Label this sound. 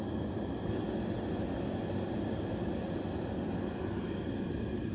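propane burner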